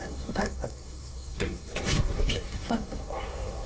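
Light scrapes, taps and knocks of a wooden block being wedged against a riding mower's steel blade under the cutting deck, with a louder knock about two seconds in.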